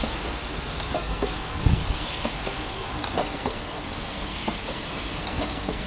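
Vertical steam engine with reversing gear running on compressed air: a steady hiss of escaping air with a few light mechanical clicks from the moving gear.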